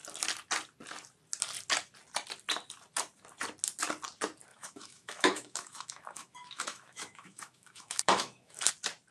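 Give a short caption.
Slime being squeezed and kneaded by hand: quick, dense crackling and popping.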